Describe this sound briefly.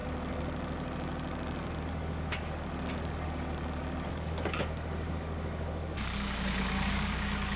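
Ford 555 backhoe's diesel engine running under load while the hydraulics push over a tree.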